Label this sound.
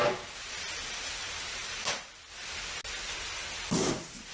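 knocking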